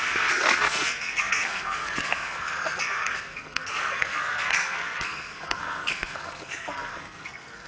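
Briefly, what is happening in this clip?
Many birds calling at once, a dense, unbroken chorus of short calls.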